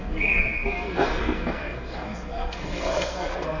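Ice rink ambience with faint, distant voices of players and onlookers, and a short high whistle about half a second in, most likely the referee signalling the start of the shootout attempt.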